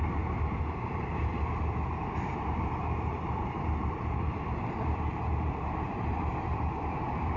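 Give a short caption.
Express passenger train hauled by a WAP7 electric locomotive passing at speed: a steady, loud rush and rumble of the coaches' wheels on the rails.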